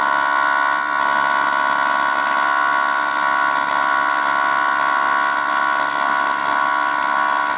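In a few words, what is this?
TIG welder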